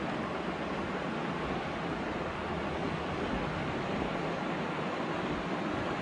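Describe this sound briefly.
Shallow mountain stream running over rocks and small cascades: a steady rushing of water.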